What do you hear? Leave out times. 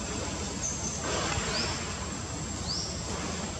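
Insects droning in a steady high tone.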